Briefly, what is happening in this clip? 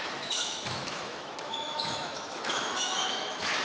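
Squash rally: the ball is struck by racquets and smacks off the walls, mixed with players' shoes squeaking on the wooden court floor.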